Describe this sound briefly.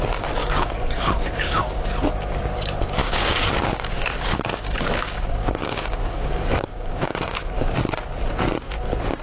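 Hard freezer frost being bitten and chewed.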